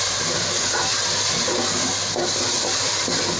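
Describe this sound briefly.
Tomato-and-spice masala sizzling hard in hot oil in a metal pot just after a little water has been poured in, with a spoon stirring and knocking against the pot.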